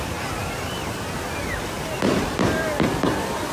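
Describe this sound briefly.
Fireworks bursting overhead in a series of sharp bangs.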